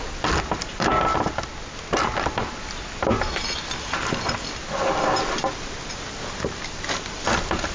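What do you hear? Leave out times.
Cooking sounds: metal utensils clinking, knocking and scraping against pots and dishes, over a steady sizzling hiss.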